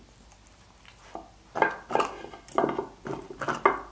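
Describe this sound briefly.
Dog chewing and gnawing cooked pork trotter bones: irregular bouts of crunching and biting, with quieter stretches of slower chewing between.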